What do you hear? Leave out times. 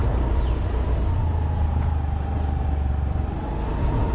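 A vehicle travelling along a street, heard as a steady low rumble with a single motor whine on top.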